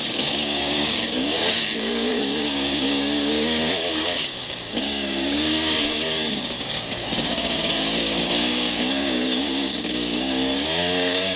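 Enduro dirt bike engine revving up and down under load on a rough trail climb, its pitch rising and falling with the throttle and a brief drop about four and a half seconds in.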